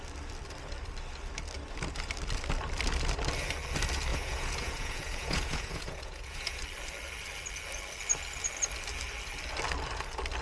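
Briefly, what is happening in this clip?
Cyclocross bicycle rattling and clicking over rough ground, with a low steady wind rumble on the microphone.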